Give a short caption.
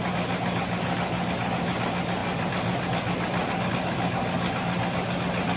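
Sawmill engine running steadily, a constant low hum over a dense hiss.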